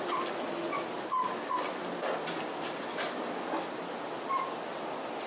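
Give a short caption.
Foam sealing strip being fitted by hand along the edge of a plastic air-intake duct: a few light clicks and taps.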